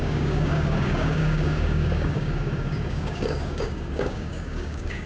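Low engine rumble of a passing road vehicle, fading away over a few seconds. Light clinks of chopsticks and tableware against a bowl come through a few times in the second half.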